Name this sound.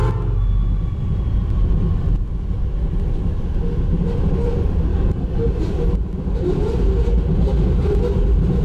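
freight train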